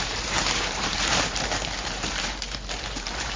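A white plastic poly mailer bag being torn open and crumpled by hand: dense, continuous crinkling and rustling with irregular sharp crackles.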